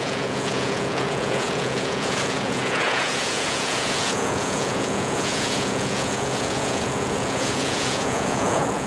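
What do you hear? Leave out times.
Heavy wind noise on the microphone over the steady drone of a Sea-Doo Spark's 900 HO ACE three-cylinder engine running at speed, with water rushing past the hull.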